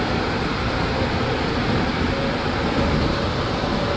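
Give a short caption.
Inside a 1960s MR-63 rubber-tyred Montreal Metro car running through the tunnel: a steady rumble and rush from the tyres and running gear.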